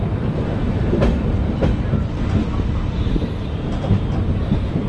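Indore–Dehradun Express passenger train running along the track, heard from an open coach doorway: a steady rumble of the wheels on the rails with a few sharp clacks, about a second in and again just before two seconds.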